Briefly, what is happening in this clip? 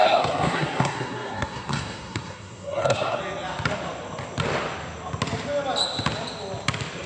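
Pickup basketball game: players' voices calling out to one another, with a basketball bouncing on the hard court in repeated knocks.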